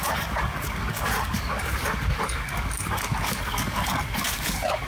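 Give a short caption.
A Broholmer and a Ridgeback play-fighting on grass: scuffling, paw thuds and short dog noises.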